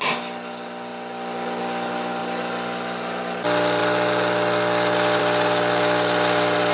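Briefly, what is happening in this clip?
Nescafé Dolce Gusto Genio S capsule coffee machine brewing.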